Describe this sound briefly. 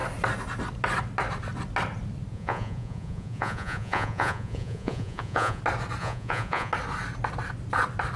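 Chalk writing on a blackboard: a run of short, sharp, irregular taps and brief scrapes as the chalk strikes and drags through each symbol.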